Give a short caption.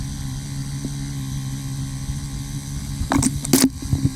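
KTM Freeride 350 single-cylinder four-stroke dirt bike engine running at a fairly steady speed on a trail ride.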